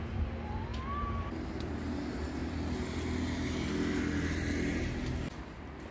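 Road traffic: a car's engine and tyres passing with a low rumble, louder in the middle and cutting off abruptly about a second before the end. A brief rising whistle sounds about half a second in.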